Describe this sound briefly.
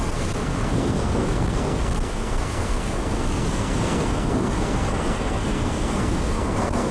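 Loud, steady wind rush buffeting the microphone of a rider on a moving Yamaha Mio Aerox scooter.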